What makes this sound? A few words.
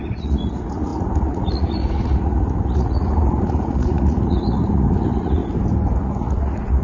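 bird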